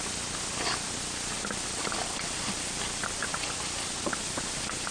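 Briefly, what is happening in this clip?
Rummaging through rubbish: irregular light clicks, rustles and small knocks of objects being handled and shifted.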